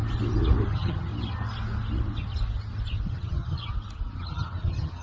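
Small birds chirping repeatedly in short high notes, over a steady low rumble.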